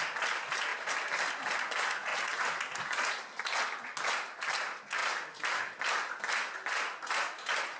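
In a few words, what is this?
audience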